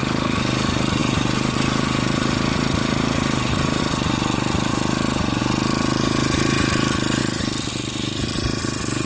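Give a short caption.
Motorized bicycle's small gas engine kit running under way.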